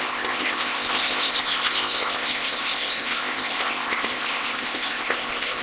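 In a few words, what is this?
fountain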